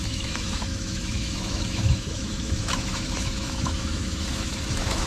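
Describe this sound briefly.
Water trickling and pouring steadily.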